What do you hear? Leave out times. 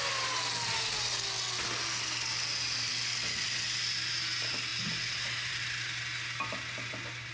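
Electric angle grinder with a flap disc grinding metal down to fit.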